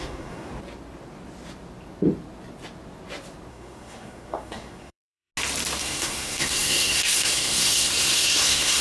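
Acorn pancakes (dotorijeon) with vegetables and seafood sizzling in oil in a cast-iron pan. The sizzling starts suddenly about halfway through and cuts off abruptly near the end. Before it come only faint clicks and a single short knock.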